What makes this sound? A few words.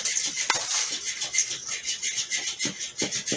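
cat toy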